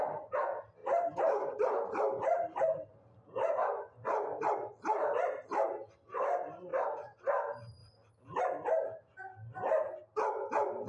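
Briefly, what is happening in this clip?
Dogs barking in an animal-shelter kennel, rapid barks in long runs broken by brief lulls.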